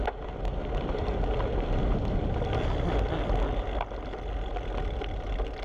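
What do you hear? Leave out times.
Wind buffeting and ride noise on a mountain biker's action-camera microphone.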